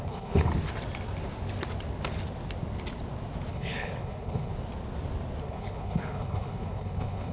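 Hands handling a landing net and a lure in a kayak: a sharp knock just after the start and a duller thump about half a second in, then scattered small clicks and clinks, over a low steady rumble.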